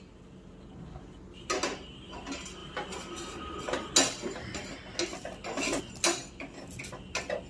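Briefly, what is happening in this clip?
Metal utensils clinking and knocking against an iron appam pan and the stove as batter is poured and worked with a steel spatula: a scatter of sharp clinks.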